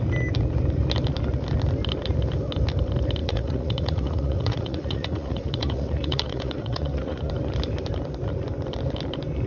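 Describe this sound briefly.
Car driving slowly over an interlocking paving-stone road: a steady low engine and tyre rumble with a hum, and constant small rattles and clicks from the tyres on the pavers.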